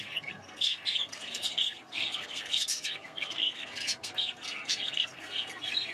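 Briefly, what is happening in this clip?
Small parakeets chirping softly.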